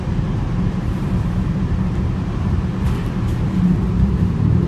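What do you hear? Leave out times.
Inside a New Flyer Xcelsior XN40 natural-gas city bus under way: steady engine and road rumble.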